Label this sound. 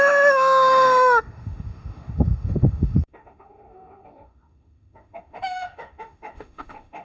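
chicken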